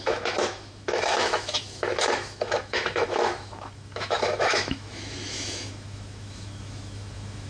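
Board-game miniatures and their packaging being handled: a run of short clicks and rustles over about five seconds, then only a steady low hum.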